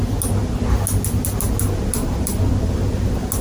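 Rotary ring of a wireless steering-wheel remote controller being turned, giving about nine faint, irregularly spaced clicks as it steps a car head unit's volume.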